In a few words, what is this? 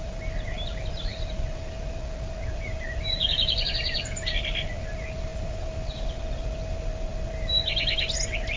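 bird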